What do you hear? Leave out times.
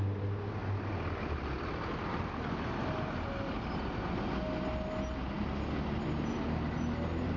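Diesel transit buses running and moving slowly through a bus terminal, their engines a steady low hum with pitch rising as they pull away.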